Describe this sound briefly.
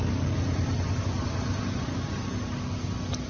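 A steady low engine drone, like a motor running nearby.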